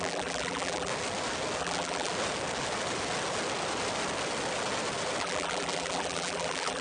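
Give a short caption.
Steady rush of wind and road noise on the onboard microphone of an open-cockpit Peugeot racing prototype lapping a track at speed, between about 100 and 210 km/h, with the engine buried in the wind.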